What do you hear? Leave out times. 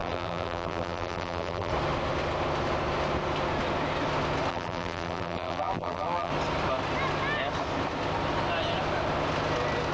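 Ferry engine running at a steady pitch, with people's voices in the background.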